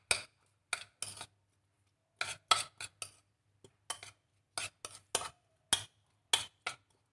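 A spoon clicking and scraping against a bowl in short, irregular strokes while sambal matah is stirred.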